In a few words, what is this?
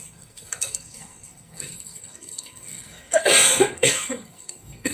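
cough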